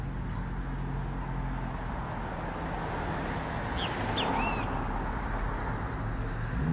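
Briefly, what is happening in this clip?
Great kiskadee calling.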